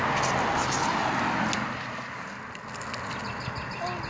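A car passing on the street, its tyre and road noise fading away after about two seconds.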